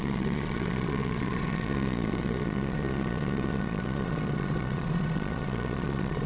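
Small fishing boat's engine running steadily at an even speed, with no revving, just after it has been got going.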